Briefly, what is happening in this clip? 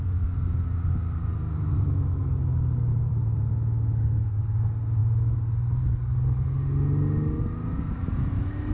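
Honda CBX motorcycle's inline six-cylinder engine running under way, its pitch climbing and dropping several times. Heavy wind noise on the microphone largely covers the exhaust note.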